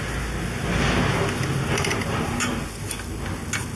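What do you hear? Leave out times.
Scattered small clicks and rubbing from a new spin-on oil filter being turned onto a motorcycle engine by hand.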